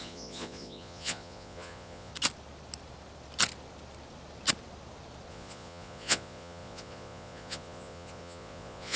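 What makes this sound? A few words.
campfire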